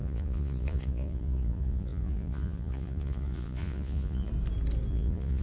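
Clothes hangers clicking and sliding along a store clothing rack as hanging pants are pushed aside by hand, with scattered short clicks over a steady low rumble.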